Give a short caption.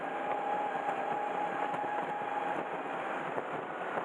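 Powerboat engine running hard at racing speed, with wind and water rush on the onboard microphone.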